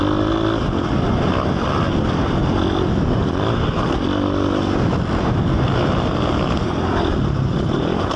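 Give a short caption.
Honda CRF230 dirt bike's single-cylinder four-stroke engine heard on board, revving up and down as the bike accelerates, shifts and slows for corners.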